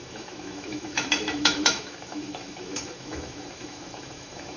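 Steel tongs clicking against an iron karahi while a kachori fries in oil: a quick cluster of clicks between about one and two seconds in, and one more click a second later.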